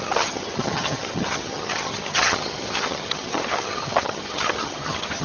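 Footsteps crunching through dry leaf litter and twigs on a forest trail, an irregular run of short crunches as someone walks at a steady pace.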